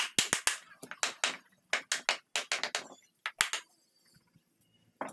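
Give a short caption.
Hammer blows on a wooden block held against the rail of a wooden headboard frame, knocking the rail into place.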